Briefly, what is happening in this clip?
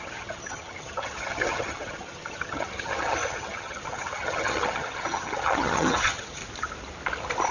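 Shallow stream trickling.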